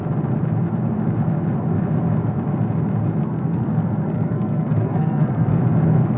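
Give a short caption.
Steady cabin noise of a Boeing 777-200ER in flight: a low, even drone of rushing airflow and its GE90 engines, heard from a window seat.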